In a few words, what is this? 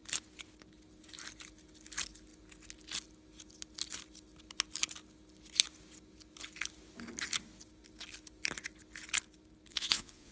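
slime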